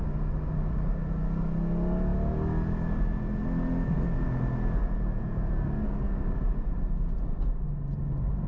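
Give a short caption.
Porsche 718 GT4's 4.0-litre flat-six heard from inside the cabin while driving on a wet road.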